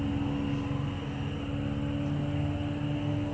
Cra., Mompós, Bolívar, Colombia - La albarrada
En las noche, a orilla del río, junto al edificio de La Aduana se escachan los grillos y los paseantes que circulan por este paso peatonal.
Depresión Momposina, Bolívar, Colombia, 19 April